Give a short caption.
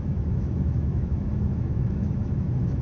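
Steady low rumble of a Boeing 787-9 cabin on final approach: engine and airflow noise heard from a window seat.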